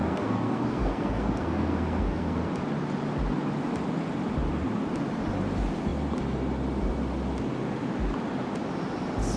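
Steady outdoor wind noise on the microphone: an even rushing hiss with irregular low rumbling that comes and goes.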